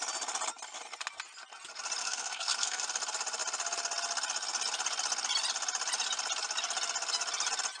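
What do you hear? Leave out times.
Hand piercing saw cutting brass, its fine blade rasping in fast, continuous strokes. The rasp is broken by several brief pauses.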